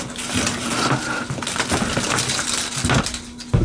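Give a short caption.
Large cardboard shipping carton being handled: irregular scraping and rustling of cardboard with several thunks as plastic packing straps are pulled off and the box is shifted.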